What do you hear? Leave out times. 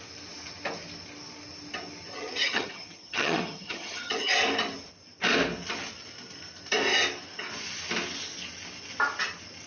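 A metal spatula and utensils clatter and scrape against a flat tawa griddle as a paratha is turned.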